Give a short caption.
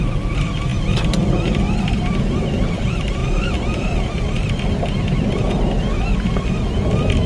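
Spinning fishing reel being cranked.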